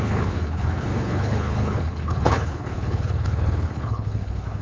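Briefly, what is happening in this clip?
CFMoto ZForce 950 Sport side-by-side's V-twin engine running as the machine is driven up onto a utility trailer.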